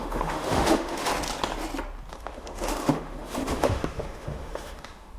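Cardboard and packaging rustling and scraping, with small clicks, as a boxed combat ration is handled and lifted out of a cardboard shipping carton.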